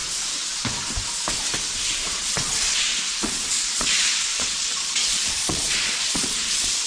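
Footsteps of a person walking on rough, stony ground, a sharp step about every half second over a steady hiss.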